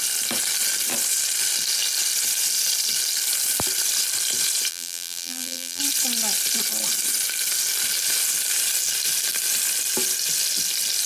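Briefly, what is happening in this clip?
Chopped onions sizzling in hot oil with garlic and ginger in a stainless steel pot, stirred with a spatula, with scattered clicks of the spatula against the pot.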